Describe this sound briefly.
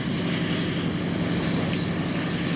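Lxd2 narrow-gauge diesel locomotive's engine running with a steady, even drone as it hauls a freight train of open wagons.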